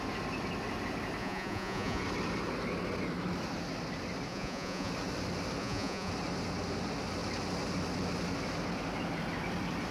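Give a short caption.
A wheat thresher running, driven through its PTO shaft and belts by a Massey Ferguson 385 tractor's four-cylinder diesel engine working steadily.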